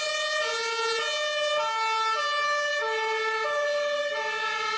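Ambulance two-tone siren sounding, a high note and a low note in turn, steady and repeating.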